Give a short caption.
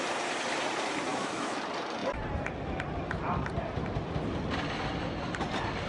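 Great Coasters International wooden roller coaster train running on its track, a loud rushing roar.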